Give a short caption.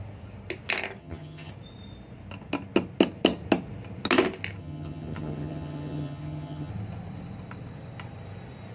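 Small metal parts and hand tools clinking and tapping against an electric iron's metal soleplate and thermostat bracket as washers and screws are fitted; a couple of clicks.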